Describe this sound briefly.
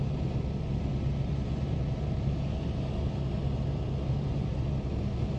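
Steady engine drone of an aircraft heard from on board.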